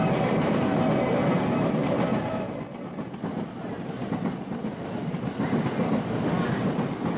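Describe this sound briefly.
Electric commuter train running on rails at the platform, a loud steady rumble of wheels on track.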